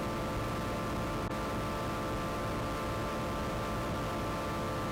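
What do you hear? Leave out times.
Very loud, heavily distorted soundtrack: a dense wall of noise with steady held tones.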